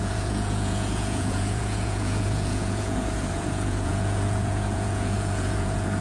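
A boat engine running steadily under way: a constant low drone with a thin steady tone above it, over a haze of water and wind noise.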